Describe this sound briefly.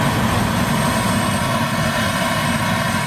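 Claas Lexion 770 TT combine harvester running steadily while harvesting rapeseed: a constant engine and threshing-machinery drone with a thin, steady high whine above it.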